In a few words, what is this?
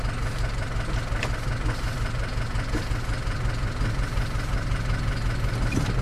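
vehicle engine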